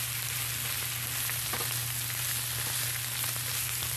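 Wild spinach leaves sizzling in olive oil in a frying pan while a spatula turns them, with a few faint clicks. A steady low hum runs underneath.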